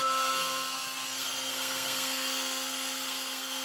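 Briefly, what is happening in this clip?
CNC spindle with a surfacing bit running at a steady whine.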